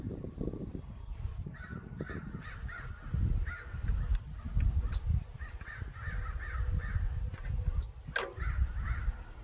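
Crows cawing in repeated series over a low rumble, with one sharp click about eight and a half seconds in.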